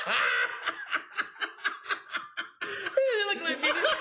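Men laughing hard: a voiced burst of laughter, then a run of short breathy wheezing pulses at about five a second, and another voiced laugh near the end.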